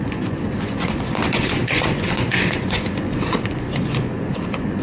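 Tarot cards being handled: a run of light, irregular clicks and snaps of card stock, bunched between about one and four seconds in.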